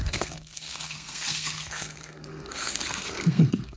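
Plastic bubble wrap crinkling and rustling as it is handled, after a sharp knock just after the start.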